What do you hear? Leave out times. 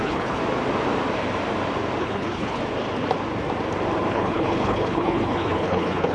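A vehicle engine running steadily while on the move, with road and wind noise.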